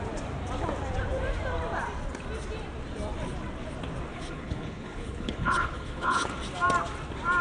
Waniminamihama, Ōtsu-shi, Shiga-ken, Japan - 201812241051 Wani Public Tennis Court and Athletic Ground
Title: 201812241051 Wani Public Tennis Court and Athletic Ground
Date: 201812241051
Recorder: Zoom F1
Microphone: Roland CS-10EM
Location: Wani, Otsu, Shiga, Japan
GPS: 35.159310, 135.923385
Content: binaural tennis japan japanese people traffic wind sports children adults talking crow
24 December 2018